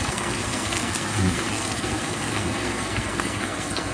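Sweet-and-sour escabeche sauce simmering around a fried fish in a frying pan: a steady hiss of bubbling, with a slight bump about one and a half seconds in.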